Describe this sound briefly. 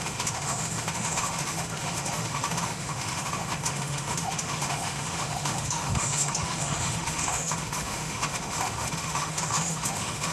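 Small birds giving short high-pitched chirps in scattered groups over a steady low hum, with faint scattered ticks.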